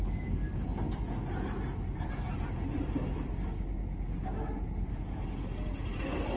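Steady low rumble of heavy diesel engines running.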